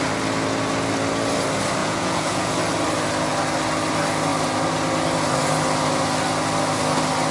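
GAZ-66 truck engine running steadily under a fairly even throttle while it takes the strain of a tow cable hooked to a stuck vehicle.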